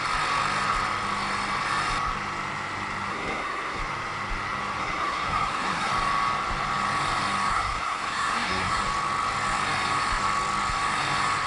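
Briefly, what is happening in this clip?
Polishing lathe running steadily with a cloth mop spinning against a copper-plated brass radiator shell, a constant motor whine and rushing of the mop on the metal.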